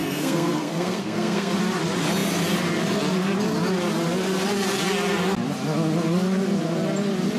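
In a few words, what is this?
motocross bike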